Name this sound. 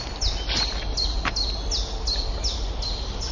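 bird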